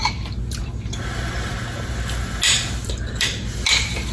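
Metal spoons clinking against glass bowls while eating: a few sharp ticks, the loudest about two and a half seconds in, over a low steady hum.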